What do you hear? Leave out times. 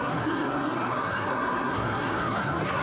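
Sur-Ron electric dirt bike under way on wet pavement: the electric motor's whine rises and falls in pitch with speed over a steady hiss of tyres and wind.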